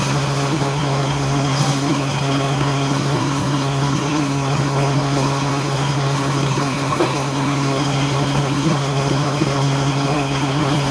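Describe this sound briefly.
Beko front-loading washing machine on its spin cycle: the drum spinning with a steady motor hum.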